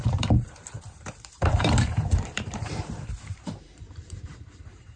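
Cardstock being handled and pressed into place in a card: a few light taps and paper rustles, loudest about two seconds in, then fainter handling.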